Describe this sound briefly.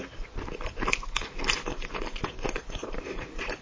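Close-miked eating: steady biting and chewing of spicy tteokbokki rice cakes and fish balls, a dense run of short, irregular mouth clicks and smacks.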